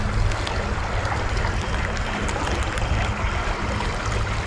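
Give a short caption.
Steady outdoor background at a creek beside a busy road: a low, even rumble of road traffic with a faint hiss of flowing water.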